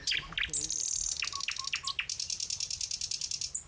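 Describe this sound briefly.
Many birds chirping and singing at once: sharp whistled notes, quick rising and falling calls and fast trills overlapping without a break, with a faint low rumble underneath.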